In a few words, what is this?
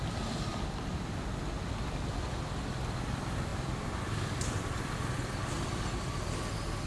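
dump truck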